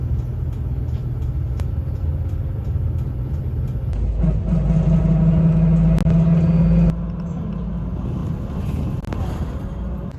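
Bus interior while driving: steady engine rumble and road noise with light rattling clicks. A stronger engine hum swells in the middle and drops away suddenly a little past the halfway point.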